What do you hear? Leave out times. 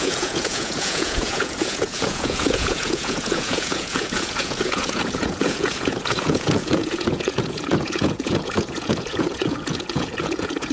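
About five litres of water poured in a steady stream from a large plastic bottle into a hot, empty cast-iron kazan.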